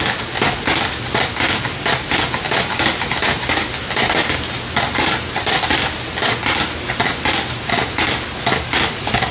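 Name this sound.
toy bell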